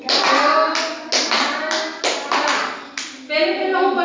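Hands clapping in quick short groups, a woman's and children's voices mixed in, as a word is clapped out in a classroom sound-awareness game.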